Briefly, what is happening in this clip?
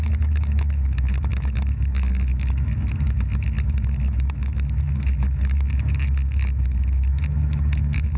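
Polaris snowmobile engine running steadily while the sled is ridden, a loud, low, even drone with a hiss above it.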